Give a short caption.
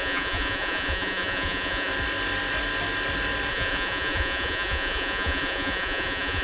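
Electric mixer running steadily, its motor whining at a constant speed as it beats cream cheese and sugar smooth.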